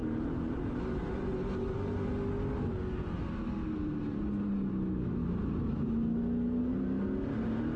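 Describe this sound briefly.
Pro Truck race truck's engine heard from inside the cab while lapping a short oval.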